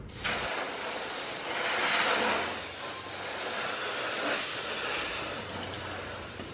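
Garden hose spray nozzle hissing steadily as it sprays water over a car's paintwork. It starts about half a second in and is loudest a couple of seconds later.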